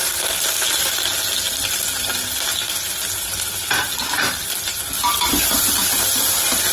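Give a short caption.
Hot oil sizzling in a pressure cooker with bay leaves just added, stirred with a spoon.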